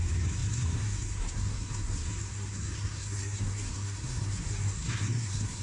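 Sliced onions sizzling steadily in hot ghee in an aluminium pot as they fry to brown, over a steady low hum.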